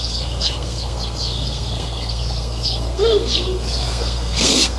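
Small birds chirping faintly in the background over a faint steady low hum, with a brief rustling noise near the end.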